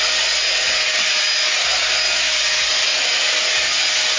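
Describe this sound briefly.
A 5-in-1 hot air styler, a copy of the Dyson Airwrap, running with its brush attachment fitted: a steady rush of blown air with a thin, high, constant whine over it.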